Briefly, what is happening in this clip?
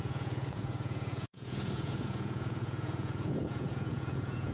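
Motorcycle engine running steadily while riding along a street.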